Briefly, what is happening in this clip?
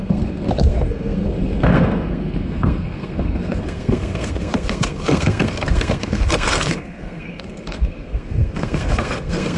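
Cardboard box being opened and handled: irregular crinkling of the flaps and packaging, with small knocks as the white plastic in-line blower is lifted out.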